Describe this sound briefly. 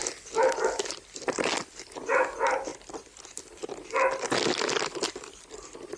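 Torx socket clicking and scraping on the screws of a diesel injection pump body as it is fitted and turned by hand, with several short crunching bursts.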